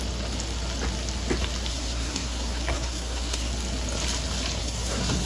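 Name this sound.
frying onions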